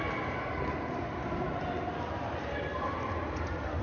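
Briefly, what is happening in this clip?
Indistinct voices echoing through a large concrete concourse, with footsteps on the hard floor.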